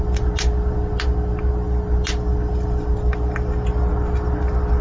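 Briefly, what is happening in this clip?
Prairie dog cracking hard wild soybeans with its teeth: irregular sharp clicks and cracks.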